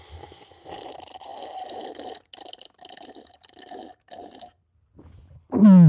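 A man drinking from a cup held close to the microphone: a run of gulps and liquid noise, breaking into shorter swallows and stopping about four and a half seconds in.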